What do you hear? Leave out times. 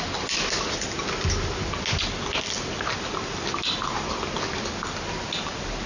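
Close-up eating and handling sounds of raw agati flowers: soft chewing with scattered small clicks and crackles as the petals are pulled apart by hand and dipped in chili salt.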